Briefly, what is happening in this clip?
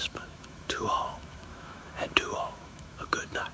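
Only speech: a man whispering in short phrases.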